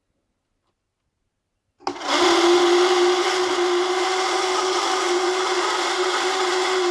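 Twin small battery-powered electric motors in a model warship's hull start abruptly about one and a half seconds in and run steadily with a humming whine for about five seconds, then stop. A short click follows.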